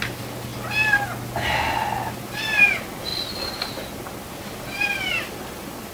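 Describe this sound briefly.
A cat meowing.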